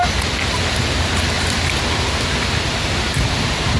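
Low, steady wind rumble on a phone microphone outdoors, with a faint short chirp just at the start and a few faint ticks.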